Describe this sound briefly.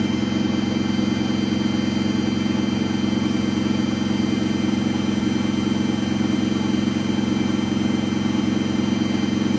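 Samsung front-loading washing machine on a high-speed spin at 1350 rpm: a steady, loud machine hum and drone from the spinning drum and motor.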